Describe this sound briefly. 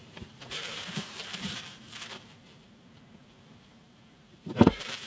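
Hands fitting a strip of plastic binding to the edge of a guitar headstock for gluing.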